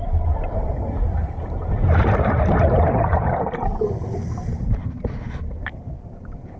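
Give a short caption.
Scuba diver breathing underwater through a regulator.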